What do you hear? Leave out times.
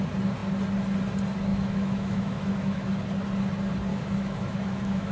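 Steady low hum over an even background hiss, unchanging throughout: room tone of a running fan or appliance.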